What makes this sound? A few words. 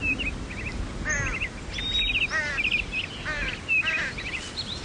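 birds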